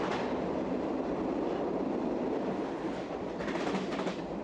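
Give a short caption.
Amtrak California Zephyr passenger train rolling along mountain track, heard from its last car: a steady rumble of wheels on rails.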